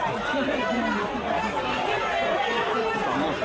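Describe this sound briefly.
Chatter of many people talking over each other on a press line, photographers calling out among the voices.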